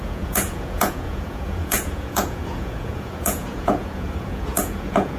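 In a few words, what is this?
switch clicks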